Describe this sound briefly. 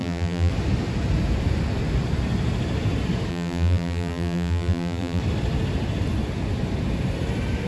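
Steady rumbling noise from an RC model Fendt 1050 tractor and the ribbed roller in front of the camera rolling over dry dirt, with no clear motor tone.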